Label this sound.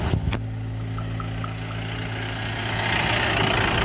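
jeep engine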